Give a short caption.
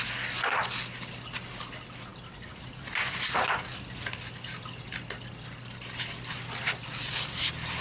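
Paper pages of a softcover colouring book being turned and smoothed by hand.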